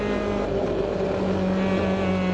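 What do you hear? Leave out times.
Stock Honda superkart two-stroke racing engines running hard at high revs on track, a loud buzzing note that drifts slowly down and up in pitch through the corners.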